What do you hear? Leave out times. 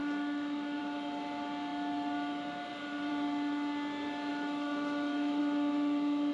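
Steady, pitched whine of a heavy CNC lathe's hydraulic power unit running, its electric pump motors humming.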